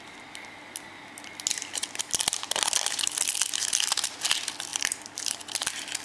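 Foil wrapper crinkling and crackling in dense irregular bursts as it is peeled off a chocolate surprise egg, starting about one and a half seconds in.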